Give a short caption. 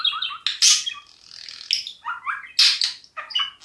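Budgerigar warbling: a long, unbroken chatter of quick, varied chirps, clicks and squeaks.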